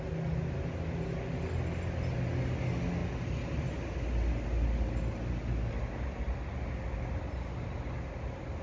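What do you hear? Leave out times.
Steady low rumble of outdoor background noise with a constant mid-pitched hum running under it. The rumble swells and dips unevenly.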